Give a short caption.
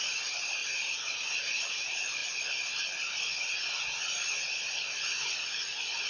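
Sawmill band saw running: a steady, high hiss with no pauses.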